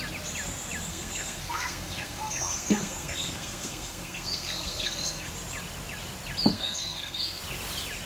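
Several small birds calling: a steady scatter of short high chips and thin whistles, with two dull thumps, about two and a half and six and a half seconds in.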